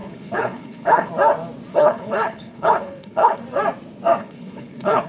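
A dog barking over and over, about two short barks a second.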